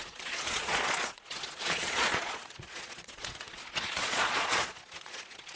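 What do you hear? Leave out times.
Crumpled brown kraft packing paper crinkling and rustling as it is pulled out of a cardboard shipping box by the handful, in irregular bursts.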